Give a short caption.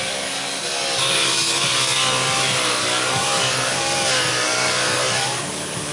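Electric bench buffer motor spinning a cloth buffing wheel.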